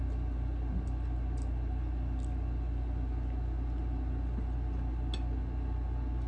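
Person chewing a mouthful of noodles, with a few faint short mouth clicks, over a steady low background hum.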